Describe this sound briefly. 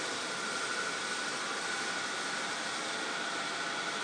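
Steady hum of bottling-plant machinery running.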